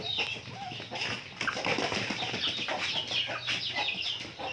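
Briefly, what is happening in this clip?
Chickens clucking, with many short, high chirps throughout and frequent sharp taps and knocks.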